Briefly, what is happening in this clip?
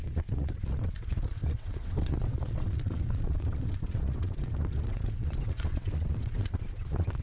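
Heavy wind buffeting a camera microphone on a harness-racing sulky moving at speed, with the horse's hoofbeats and the sulky's run over the dirt track under it.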